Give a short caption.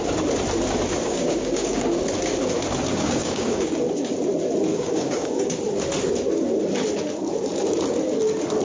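A large flock of domestic pigeons cooing together in a dense, unbroken chorus.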